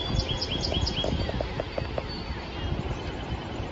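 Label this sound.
bird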